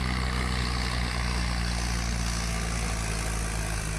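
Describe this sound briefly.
Mahindra Arjun 555 tractor's diesel engine running steadily under load as it pulls a loaded trailer uphill. It grows louder as it comes close and passes.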